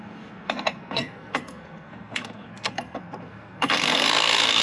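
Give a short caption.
Sharp, irregular metal clicks of a wrench working the outboard's mounting bolts.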